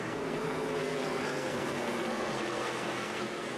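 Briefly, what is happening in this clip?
Engines of several Stadium Super Trucks racing in a pack, their pitch rising and falling as they accelerate and shift.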